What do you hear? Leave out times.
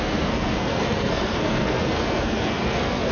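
Mountain creek cascading over boulders just below the microphone: a steady, loud rush of whitewater.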